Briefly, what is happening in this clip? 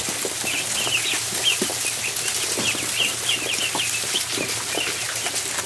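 Many ducklings peeping together: a continuous chorus of short, high peeps overlapping one another.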